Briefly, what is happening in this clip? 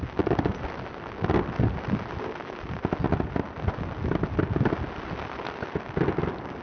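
Daytime aerial fireworks barrage.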